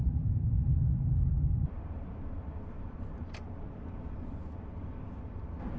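Inside the cab of a 2020 GMC Sierra AT4 HD pickup driving on rough pavement: steady low road and drivetrain rumble, with no clunk from the newly replaced steering intermediate shaft. About two seconds in the rumble drops abruptly to a quieter, lighter road noise, and a single short click follows a little later.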